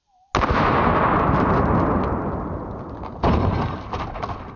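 .308 rifle shot striking a homemade steel-and-porcelain-tile armor plate: a sudden loud report about half a second in that rolls away slowly. A second loud bang follows about three seconds later and also dies away slowly.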